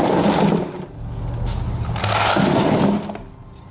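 Ice cubes poured from a scoop into a foam ice chest, clattering in two pours: one right at the start and a second about two seconds in.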